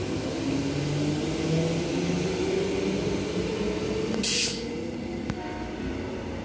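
Transperth A-series electric multiple-unit train pulling out and accelerating away, its traction motors whining in several rising tones over a low rumble, easing off as it draws away. About halfway through there is a short sharp hiss.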